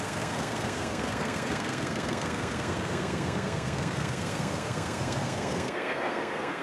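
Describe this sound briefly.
Jet airliner noise.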